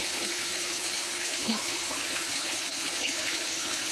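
Chicken deep-frying in hot oil: a steady bubbling hiss.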